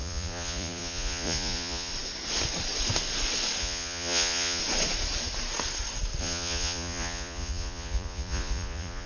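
Mountain bike riding fast downhill over a rough dirt trail strewn with dry leaves: the tyres rumble on the ground and the bike clatters over bumps.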